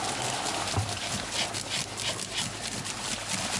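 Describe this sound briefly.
Water poured from a steel pot trickling and splashing over whole red pomfret in a large steel platter as hands wash the fish, with scattered clicks and knocks of hands and knives against the fish and platter.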